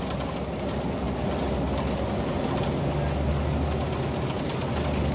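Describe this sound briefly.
Scania CN94UB Omnicity single-deck bus's rear-mounted diesel engine running under way, heard from inside the saloon as a steady low drone that grows stronger and weaker several times. A few short knocks and rattles come from the bus body.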